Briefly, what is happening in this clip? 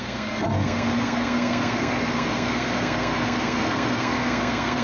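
Seydelmann K120 AC8 bowl cutter running empty with a steady mechanical hum and a constant low tone.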